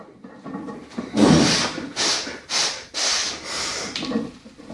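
A powerlifter breathing hard under a heavy barbell during a reverse band squat set: about five sharp, noisy breaths in quick succession, roughly one every half second, starting about one and a half seconds in.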